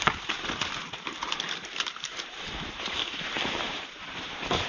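Discarded fishing gear and rubbish being picked up and handled in a dumpster: rustling with scattered light clicks and knocks, and a sharper knock near the end.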